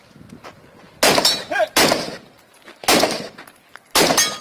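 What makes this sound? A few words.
rifle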